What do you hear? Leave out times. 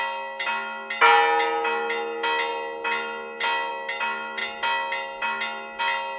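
A four-bell church peal in the Maltese festive style (mota), including bronze bells cast in 1647, 1677 and 1827.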